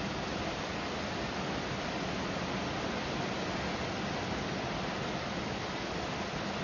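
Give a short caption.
Heavy rain falling in a steady downpour, an even hiss of water that does not let up.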